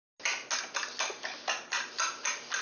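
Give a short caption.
Metal fork beating eggs in a ceramic bowl.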